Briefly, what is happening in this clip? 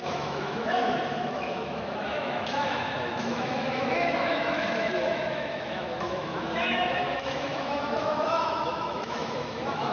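Badminton play in an echoing hall: sharp, irregular clicks of rackets striking the shuttlecock, over steady chatter and calls from players and spectators.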